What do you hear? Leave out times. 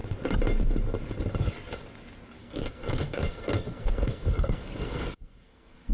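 Fingernails and fingertips tapping and scratching on a glossy plastic play ball close to the microphone.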